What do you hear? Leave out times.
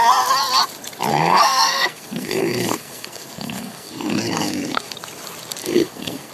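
Kunekune pigs grunting and squealing, excited over food.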